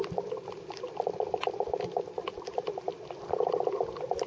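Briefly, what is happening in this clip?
Muffled underwater sound picked up by a camera submerged in the sea.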